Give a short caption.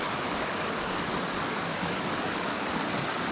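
Creek water running steadily, a continuous rushing noise.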